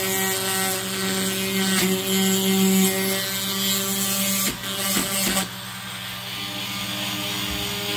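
Dremel rotary tool with a grinding bit running steadily as it grinds down the end of a toy truck's metal axle pin. It becomes quieter about five and a half seconds in.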